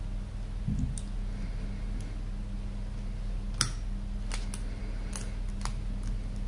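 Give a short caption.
Scattered sharp clicks of a four-wheel combination padlock's number wheels being turned by hand while the shackle is pulled, as the lock is decoded by feel; a dozen or so clicks at uneven intervals, a few much louder than the rest.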